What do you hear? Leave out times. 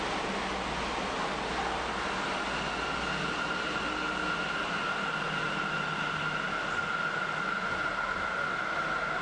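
Sendai Subway Tozai Line linear-motor train running: a steady rumble with a high, steady whine.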